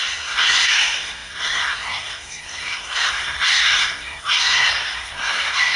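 Macaws squawking: a run of harsh, raspy calls, about one a second, the loudest a little past the middle.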